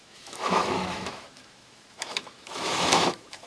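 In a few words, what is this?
metal case lid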